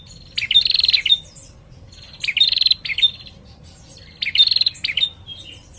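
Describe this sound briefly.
A female tailorbird (prenjak) gives its rapid, dry chattering trill, the 'ngetir' call, over and over.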